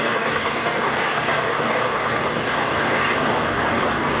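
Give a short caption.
Double-stack intermodal freight cars rolling past at speed: a steady rumble and clatter of steel wheels on rail, with thin high wheel-squeal tones running through it.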